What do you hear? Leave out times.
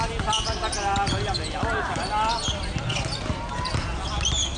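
Voices of players and onlookers calling out on an outdoor basketball court, over a basketball bouncing on the court surface as it is dribbled. One louder shout late on.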